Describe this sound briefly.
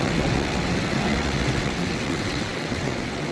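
Rain coming down in gusty wind, a steady hiss.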